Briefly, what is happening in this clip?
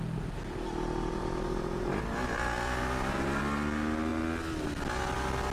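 CFMoto NK400 motorcycle's parallel-twin engine pulling hard under acceleration, heard from the rider's seat over steady wind rush.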